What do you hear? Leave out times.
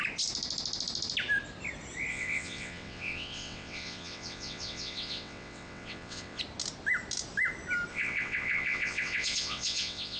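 Lesser spotted woodpecker calling.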